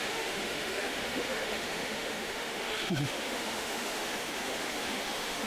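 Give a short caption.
Steady rush of a shallow river running over a low rocky cascade.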